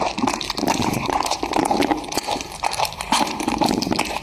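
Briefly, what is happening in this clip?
Kittens chewing and gnawing raw meat close to the microphone: a dense run of irregular wet clicks and smacks.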